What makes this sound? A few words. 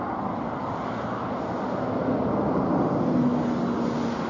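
airplane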